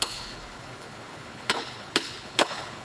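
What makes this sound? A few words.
tool on bamboo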